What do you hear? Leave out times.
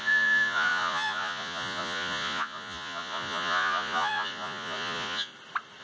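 Domestic turkey tom gobbling several times in rapid rattling bursts while strutting in display. Short rising whistled calls from other birds in the pen come between the gobbles.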